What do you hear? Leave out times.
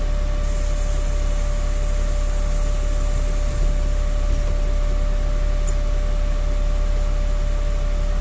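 NefAZ bus's running noise heard inside the cabin on the move.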